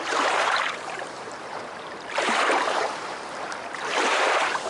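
A paddle stroking through calm water, three swishing strokes about two seconds apart, the last one the loudest.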